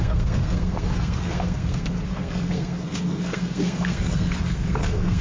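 Strong wind rumbling on the microphone, with light splashes of feet wading through shallow floodwater.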